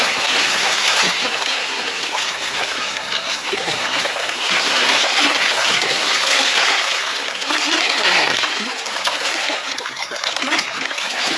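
Water splashing and sloshing against rocks in the shallows as a hooked catfish thrashes while it is landed by hand; a steady, continuous churning.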